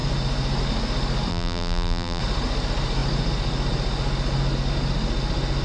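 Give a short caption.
Sea-Doo Speedster 150 jet boat's supercharged engine running steadily while the boat cruises slowly. It makes a steady low hum with a thin high whine above it.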